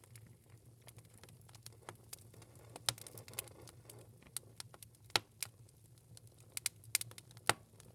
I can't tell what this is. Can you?
The fire is burning brightly... the wood is popping, the sparks a-twinkling, and thankfully my field-recorder isn't melting... yet. :D This recording is of a fire in a woodstove uh... yeah... not much else to say about fire - it's hot stuff!